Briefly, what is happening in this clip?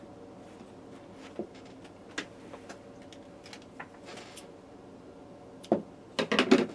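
Handling noise of a cotton T-shirt being tied off with kite string: faint rustling and small clicks.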